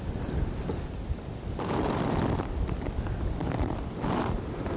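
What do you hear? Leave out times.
Clothing rustling and handling noises as a crossbow is picked up and shouldered in a tree stand.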